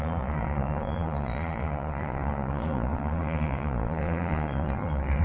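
Wind buffeting the microphone as a steady low rumble, with soft rasping sounds about once a second.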